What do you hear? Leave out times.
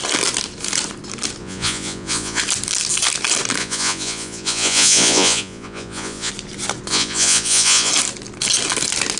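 Foil trading-card packs crinkling and tearing as they are opened, in irregular bursts throughout, over a faint steady low hum.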